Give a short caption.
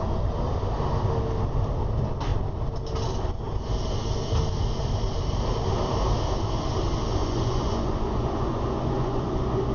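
Electric locomotive running at speed, heard inside the driver's cab: a steady rumble of wheels and running gear.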